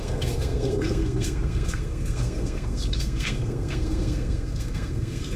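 Water dripping and lapping among mangrove roots, heard as scattered light clicks and drips over a steady low rumble.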